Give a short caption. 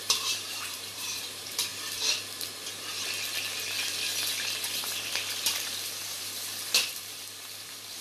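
Chopped garlic sizzling in hot oil in a black wok, with a slotted metal spatula stirring and clicking against the pan.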